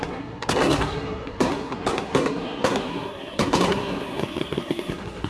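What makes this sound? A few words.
fireworks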